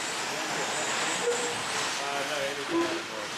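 Electric short course RC trucks of the 13.5-turn brushless class racing on a dirt track: a steady hiss of tyres and high-pitched motor whine.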